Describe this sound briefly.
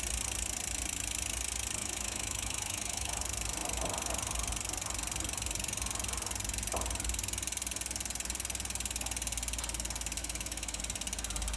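Shimano Deore XT FH-M8010 rear freehub clicking as the wheel spins freely: a fast, even buzz of pawl clicks.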